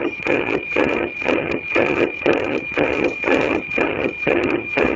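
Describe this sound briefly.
NOAA-18 weather satellite's APT image signal, FM-demodulated by the receiving radio.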